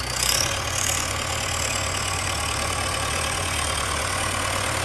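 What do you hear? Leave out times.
Caterpillar 416 backhoe loader's diesel engine idling steadily.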